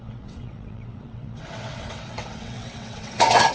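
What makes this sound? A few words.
plastic bottles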